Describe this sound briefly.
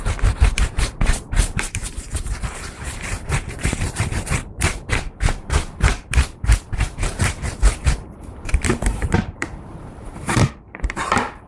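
Pressed eyeshadow being crushed and scraped out of a plastic palette with a plastic tool: gritty scratching and clicking.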